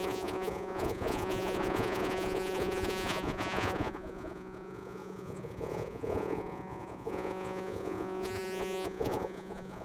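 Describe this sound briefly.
Small single-cylinder four-stroke engine of a CRF50-based pit bike with an FMF pipe, ridden hard, with wind rush on the microphone.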